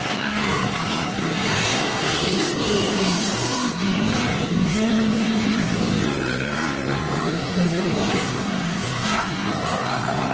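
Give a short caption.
Pit bike engines revving hard and changing pitch again and again with the throttle as the motorcycles ride past.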